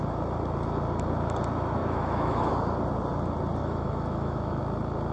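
Steady engine hum and road noise from a vehicle driving along a paved street, swelling slightly about halfway through.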